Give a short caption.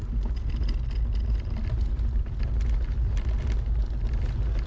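Bicycle rolling over cobblestones, picked up by a camera mounted on the bike: a loud, steady low rumble with constant rattling clicks from the tyres and frame jolting on the stones.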